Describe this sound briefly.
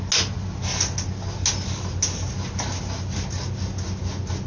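Metal parts and hand tools clinking and knocking as a dirt bike is taken apart on a workbench, over a steady low hum.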